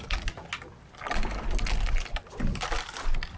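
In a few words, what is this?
shark splashing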